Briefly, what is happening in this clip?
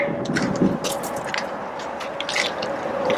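Footsteps crunching on gravel, with irregular sharp clicks and a faint steady hum underneath.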